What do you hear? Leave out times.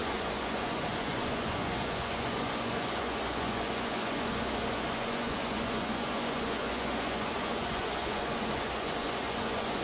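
Stationary 413/455 series electric train with its on-board equipment running, air conditioning and blowers giving a steady whirring hiss with a faint hum.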